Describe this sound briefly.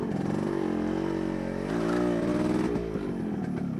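Motorcycle engine working hard up a steep rocky trail, its revs rising and falling again and again as the throttle is opened and eased.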